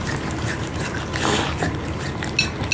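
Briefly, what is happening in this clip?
Cat eating salmon pieces off a ceramic plate: irregular small clinks of teeth against the plate amid soft chewing.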